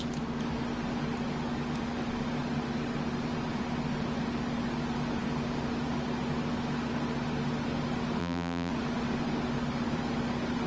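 Steady machine hum with a hiss, like a running fan, holding one low tone with no change in level.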